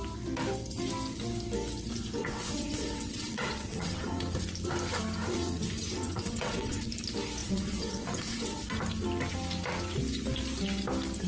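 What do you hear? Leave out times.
Food sautéing in hot oil in a pan, a steady sizzle.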